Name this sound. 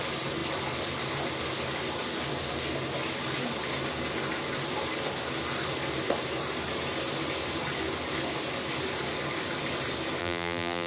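bathtub faucet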